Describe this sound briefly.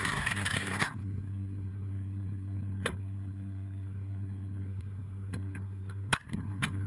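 Refrigerator's freezer compartment running with a steady low hum.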